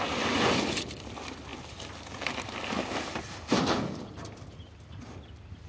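Plastic sacks rustling and being shifted about in a steel farm trailer, with a sharp thump about three and a half seconds in.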